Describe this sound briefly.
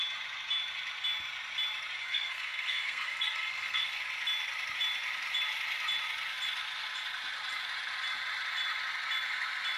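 HO scale Atlas U33B model diesel locomotives running past. Their ESU sound decoders play a GE diesel engine sound through small onboard speakers, thin and without bass, mixed with mechanical running noise, and it grows steadily louder as they approach.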